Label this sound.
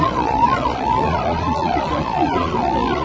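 siren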